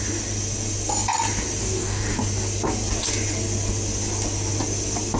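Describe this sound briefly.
Oiled dough being kneaded and pressed by hand in a stainless steel plate, with about ten irregular knocks and clicks of hand and dough against the metal, over a steady low hum.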